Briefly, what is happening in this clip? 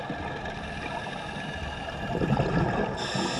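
Scuba diver breathing underwater through a regulator.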